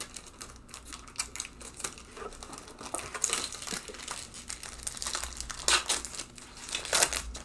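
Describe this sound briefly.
Foil wrappers of Pokémon trading card booster packs crinkling and tearing as they are opened, in irregular bursts.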